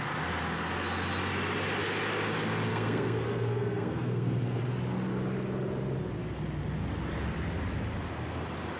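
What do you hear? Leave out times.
Road traffic: vehicles running past on a highway, with a nearby engine running steadily underneath.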